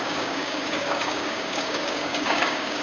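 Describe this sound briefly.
Potato strip production line machinery running: stainless steel wire-mesh belt conveyors and chutes give a steady mechanical clatter with a low hum, and scattered light ticks through it.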